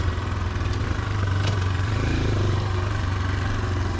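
Motoland XR 250 enduro motorcycle's single-cylinder engine idling steadily.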